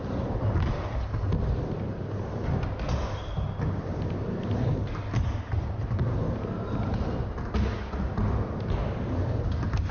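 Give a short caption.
Skateboard riding back and forth on an indoor halfpipe ramp: a steady rumble of the wheels rolling on the ramp, with repeated thuds and clacks of the board, echoing in a large hall.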